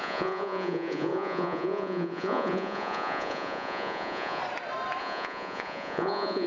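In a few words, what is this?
crowd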